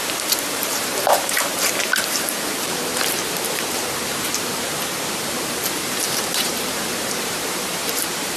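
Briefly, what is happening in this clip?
Clear slime being squeezed, poked and stretched by hand, giving irregular wet clicks and pops from trapped air.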